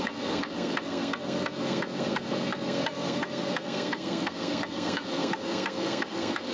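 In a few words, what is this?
turn signal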